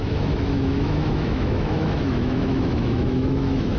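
Jet ski engine running under way, its note dipping about two seconds in and rising again, over a steady rushing noise.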